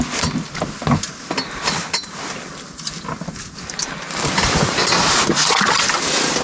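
Close handling noise as a bluegill is unhooked by hand: small clicks and knocks with rustling, and a louder rustle about five to six seconds in.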